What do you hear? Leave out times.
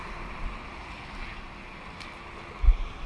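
Wind buffeting the microphone in gusts, over a steady rushing hiss of wind and water.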